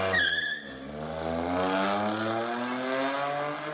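Volkswagen Polo GT's engine and exhaust under hard acceleration: the engine note drops briefly about half a second in with a short high whistle, as on an upshift, then climbs steadily for about three seconds.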